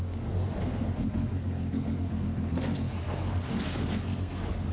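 Jet ski engine running at a steady speed under way, with the hiss of hull spray and wind on the microphone. The splashing grows louder about three seconds in.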